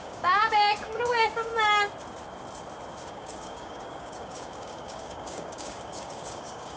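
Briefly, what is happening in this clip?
Welsh pony whinnying.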